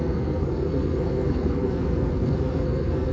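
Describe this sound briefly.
Airbus A320 cabin noise in flight, heard from a window seat beside the engine during descent: a steady, deep drone of jet engines and rushing air, with a faint steady high whine above it.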